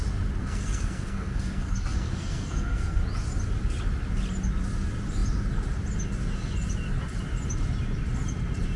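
A domestic cat purring in a low, steady rumble while being stroked on the head, with small birds chirping again and again in the background.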